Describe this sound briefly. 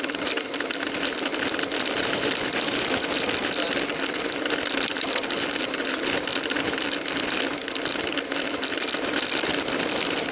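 Road bicycle riding at speed: a steady whirring hum of tyres and chain drivetrain with wind noise, broken by a few sharp clicks.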